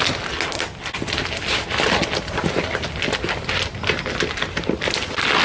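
Plastic poly mailer bag crinkling and crackling as it is pulled and torn open by hand, louder near the end.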